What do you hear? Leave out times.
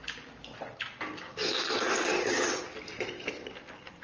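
A person slurping noodles: several noisy slurps.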